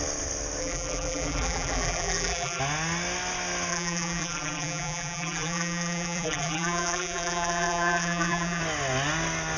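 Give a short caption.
Two-stroke chainsaw carving wood, running at high revs.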